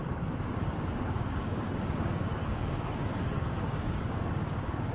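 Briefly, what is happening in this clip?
Steady road-traffic noise heard from a moving vehicle in city traffic: a constant low rumble of engines and tyres, with no horn or sharp sound standing out.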